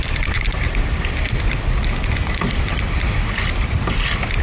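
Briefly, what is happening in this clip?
Water lapping and splashing against the hull of a Hobie Pro Angler 14 pedal kayak under way, many small irregular splashes over a low wind rumble on the microphone.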